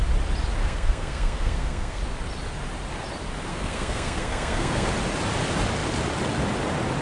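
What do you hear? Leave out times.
Seawater washing in and out over rocks at the shoreline, swelling and easing like waves.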